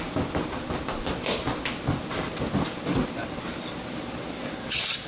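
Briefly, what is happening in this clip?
A small fire of contact cleaner burning on a shop rag, with faint scattered crackles and ticks.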